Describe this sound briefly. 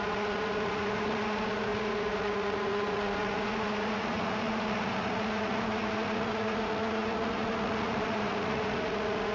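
Thunder Tiger Raptor RC helicopter's nitro glow engine and rotor running loud and close, picked up by a camera mounted on the helicopter's frame. The steady engine note drifts slightly up and down in pitch as the helicopter flies.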